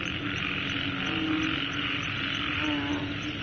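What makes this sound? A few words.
frogs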